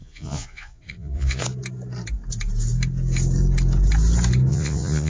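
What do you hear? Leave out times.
Ford Focus SVT's 2.0-litre four-cylinder engine accelerating hard from a pull-away in a manual gearbox, rising in pitch and getting louder.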